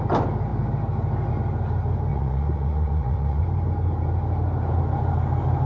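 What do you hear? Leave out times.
GM G-body car's engine idling steadily, left running to warm up so the temperature gauge can be watched.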